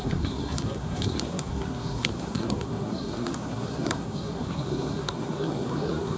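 A cat eating from a plastic dish: faint irregular clicks of chewing and of the food against the dish, a few every couple of seconds, over a low steady rumble.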